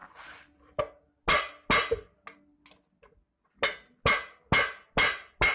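Hammer blows on a steel bar during a Yamaha V80 engine teardown, driving a part loose: about ten sharp metallic strikes, a few near the start, then a steady run of about two a second.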